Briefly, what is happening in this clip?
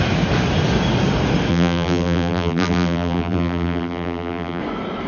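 Brussels Metro train pulling away from the platform.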